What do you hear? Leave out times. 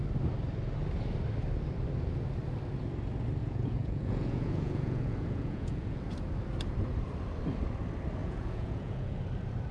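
Motorcycle riding on the road, its engine and the wind over the microphone making a steady low rumble.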